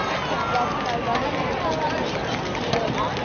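Outdoor crowd murmuring, many voices talking at once with no single clear speaker, with scattered sharp clicks.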